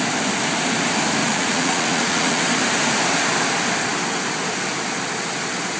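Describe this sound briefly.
Ocean surf heard from above the beach.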